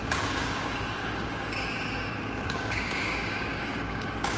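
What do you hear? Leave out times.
Badminton multi-shuttle drill in an indoor hall.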